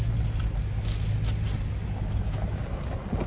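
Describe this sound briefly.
4x4 pickup's engine running steadily under way on a rough track, heard from inside the cab.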